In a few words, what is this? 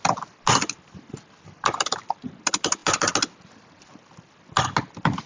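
computer keyboard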